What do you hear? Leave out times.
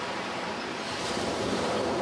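Ocean surf breaking and washing up on the beach.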